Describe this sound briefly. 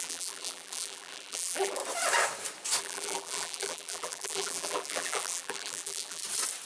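Scissors cutting and slicing through plastic packing tape on a cardboard box: irregular snips, scrapes and crinkling of tape against the cardboard.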